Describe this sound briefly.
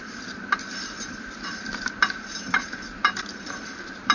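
Roasted coffee beans scraped with a wooden spatula from a frying pan into a carved wooden cup.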